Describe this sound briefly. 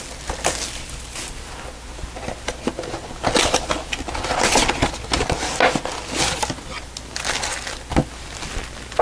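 Foil trading-card packs crinkling and rustling as they are handled, with short tearing sounds and light knocks of the cardboard card boxes.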